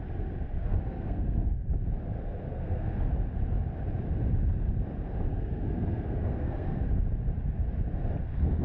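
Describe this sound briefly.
Wind rushing and buffeting over the camera microphone in paraglider flight: a loud, steady low rumble with a few brief lulls.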